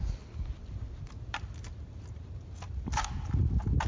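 Footsteps shuffling on dry leaf litter: a few faint crunches and clicks, the most distinct a little after three seconds in, over a low steady rumble.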